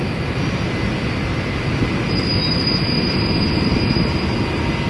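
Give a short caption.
Antonov An-124's four Progress D-18T turbofans running steadily during an engine run-up while the aircraft holds lined up on the runway: a steady jet rumble with high whining fan tones, slowly getting a little louder.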